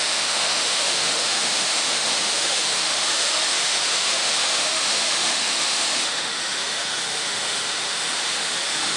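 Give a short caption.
Märklin H0 model trains rolling on hollow sheet-metal M-track: a steady rushing rumble from the wheels and the tinplate track bed, its tone shifting a few times.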